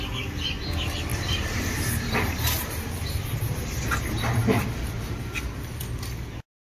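Short animal calls and chirps over a steady low hum, cutting off suddenly about six and a half seconds in.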